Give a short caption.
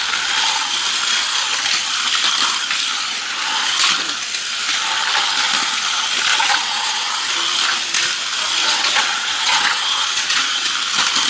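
Two Crush Gear battle toy cars running, their small electric motors and plastic gearboxes giving a steady high whirr. Frequent sharp clacks come as the toys knock together in the plastic arena.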